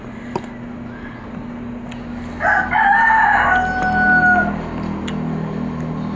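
A rooster crowing once, about two and a half seconds in, for about two seconds, ending in a long held note.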